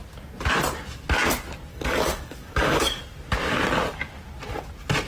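Hairbrush strokes through a tangled wig's hair: short brushing swishes, about one a second at uneven spacing.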